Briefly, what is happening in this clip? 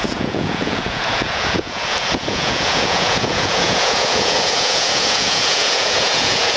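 Passenger train hauled by a ChS7 electric locomotive passing close by.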